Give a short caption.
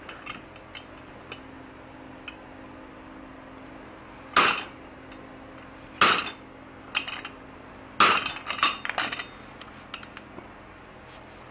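Hand hammer striking the top die of a guillotine tool on the anvil, steel on steel, cutting shoulders into a hot steel bar.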